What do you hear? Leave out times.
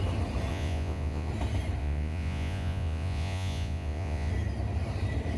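Cars of a CSX manifest freight train rolling past close by.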